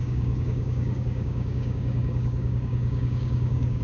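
Fishing boat's engine running steadily, a continuous low drone.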